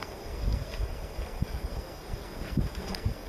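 A flying insect buzzing close by, over irregular low rumbling thumps, with one sharp click about three seconds in.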